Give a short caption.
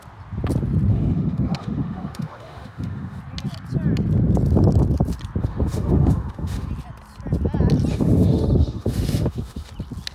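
Ice hockey stick blade clicking and scraping on asphalt during stickhandling, with many sharp irregular clicks over bursts of low rumbling noise.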